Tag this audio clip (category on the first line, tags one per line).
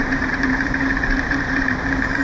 Soundscapes > Nature
raspberry-pi
phenological-recording
data-to-sound
natural-soundscape
Dendrophone
soundscape
nature
artistic-intervention
weather-data
modified-soundscape
sound-installation
alice-holt-forest
field-recording